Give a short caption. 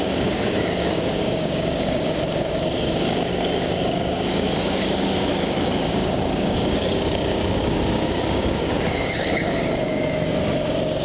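Go-kart engine running hard through a lap.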